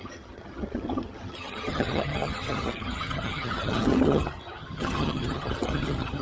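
Mountain bike rolling down a dirt trail: tyres on gravel and the bike rattling, with wind rumble on the microphone, starting about half a second in. About three and a half seconds in there is a louder clatter as the bike rolls over a wooden ramp.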